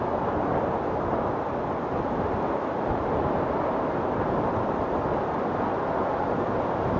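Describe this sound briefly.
A steady, even rushing noise with no tune or rhythm.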